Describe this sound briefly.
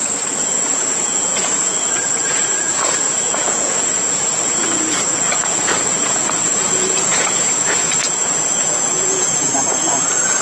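Steady high-pitched drone of insects.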